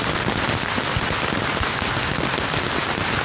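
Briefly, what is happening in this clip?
Steady rain falling through forest foliage onto rocks: a constant hiss packed with a dense patter of individual drops.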